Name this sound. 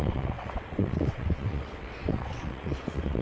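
wind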